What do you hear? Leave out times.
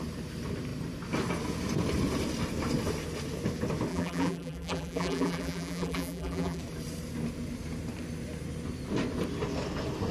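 Hyundai 220LC-7 crawler excavator's diesel engine running steadily while its bucket digs into a pile of river gravel and stones.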